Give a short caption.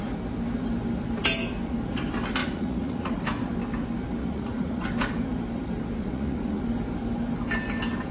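Scattered light metallic clinks and taps of small steel parts being handled and fitted against a chassis bracket.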